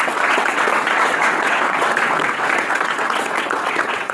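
Audience applauding: many hands clapping at once in a steady stream that stops abruptly near the end.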